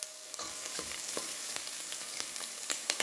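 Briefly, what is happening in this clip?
Chopped garlic and onion sizzling in hot oil in a stainless steel pot.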